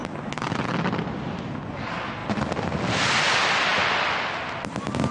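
Fireworks display with repeated sharp bangs and crackles of bursting shells. A loud hissing rush swells about two and a half seconds in and lasts a couple of seconds, then a quick cluster of pops follows near the end.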